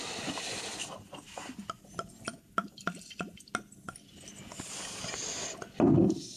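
Red wine poured from a bottle into stemmed tasting glasses: two soft pours with a run of small clicks between them. A sharp knock comes near the end.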